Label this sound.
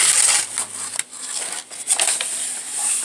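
plastic film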